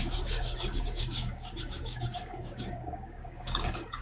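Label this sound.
brush pen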